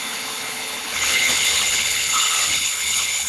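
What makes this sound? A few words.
circular saw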